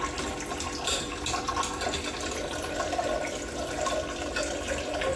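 Tap water trickling into a stainless steel kitchen sink during dishwashing, with small scattered ticks and one sharper knock about half a second in.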